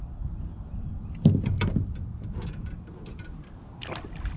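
A few knocks and light clicks as fishing gear is handled on the boat deck, the loudest a knock about one and a half seconds in, over a low rumble of wind on the microphone.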